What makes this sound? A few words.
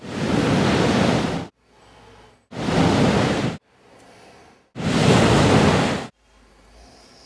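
ocean waves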